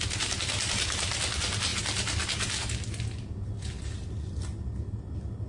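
Plastic instant-noodle seasoning packet being handled: a rapid crackling rattle, about ten crackles a second, for roughly three seconds, then a few faint clicks.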